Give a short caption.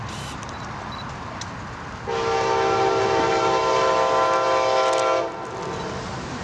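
Union Pacific freight locomotive's air horn sounding two long blasts as a chord of several tones.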